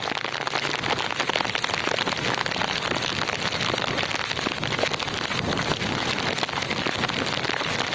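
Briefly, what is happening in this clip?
Heavy tropical downpour: dense, steady rain pouring onto a wet road.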